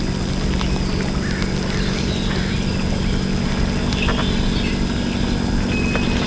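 Steady low hum under a rumble of wind on the microphone, with a few faint ticks and short chirps.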